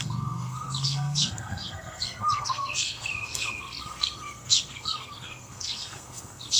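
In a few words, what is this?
pouring soil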